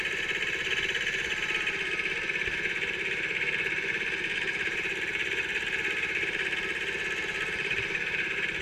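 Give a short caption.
Kubota B7000 mini tractor's small two-cylinder diesel engine running steadily as the tractor drives.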